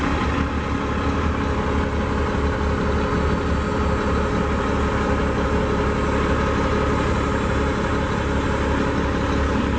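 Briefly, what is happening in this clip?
Mack MP7 inline-six diesel engine of a 2013 Mack side-load garbage truck idling steadily.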